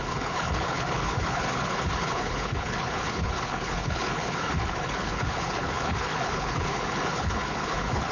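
Rain on a car, heard from inside the cabin as a steady hiss, with windshield wipers thumping at the end of each stroke about every two-thirds of a second.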